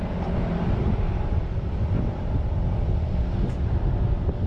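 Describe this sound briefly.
Wind rumbling on the microphone of a bike-mounted action camera while riding.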